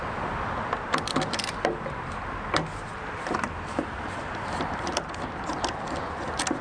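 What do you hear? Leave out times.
Small metal bolts being unscrewed from a motorcycle's stock windscreen with a hex-bit screwdriver.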